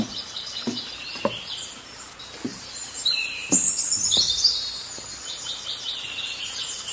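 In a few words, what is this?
bird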